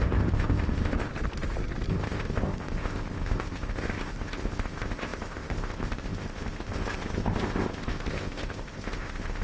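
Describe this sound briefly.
A mountain bike descending a rough, rocky trail: constant wind noise on the action camera's microphone, with tyre noise and the bike rattling and knocking over the rough ground.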